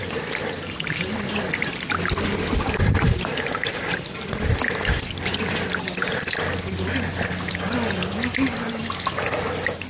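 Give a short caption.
Spring water trickling down a wet rock face and dribbling into a plastic water bottle held under the flow, with many small scattered drips and clicks.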